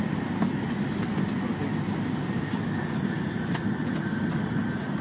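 Steady running rumble of an E5 series Shinkansen, heard from inside the passenger cabin.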